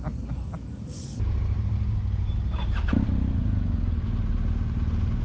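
Adventure motorcycle engine running at low speed, heard from a camera mounted on the bike, cutting in abruptly about a second in. The engine note rises briefly around two and a half seconds in and the sound steps up in level near the end.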